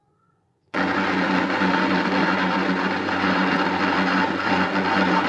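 Electric mixer grinder (mixie) switched on about a second in, its motor running steadily as it blends watermelon chunks into juice in the jar.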